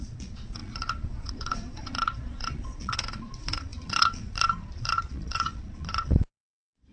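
Carved wooden frog guiro scraped along its ridged back with a wooden stick, giving a run of short croaks about two a second. It cuts off suddenly near the end.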